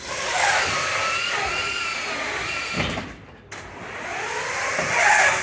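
Competition robot's electric drive motors whining, the pitch rising and falling as the robot speeds up and slows while driving. A thump a little past the middle, a brief lull, then the whine climbs again.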